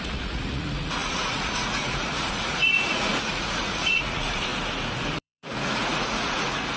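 Steady outdoor background noise, with two short high beeps about a second apart near the middle and a brief gap of silence soon after.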